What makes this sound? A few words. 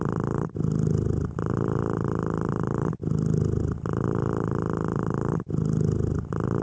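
cat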